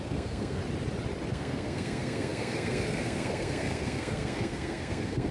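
Heavy cyclone-driven surf breaking on the shore, a steady rushing noise, with wind blowing across the microphone.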